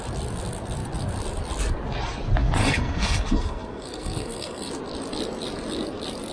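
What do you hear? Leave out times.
Nylon jacket sleeve rubbing and brushing against the camera microphone as the arm moves.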